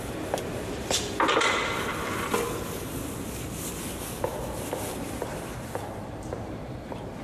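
A few scattered knocks and a brief clatter of hard objects about one and a half seconds in, ringing on and echoing in a church interior.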